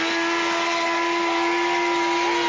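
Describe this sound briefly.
Sport motorcycle engine held at high revs during a burnout, its rear tyre spinning on the concrete.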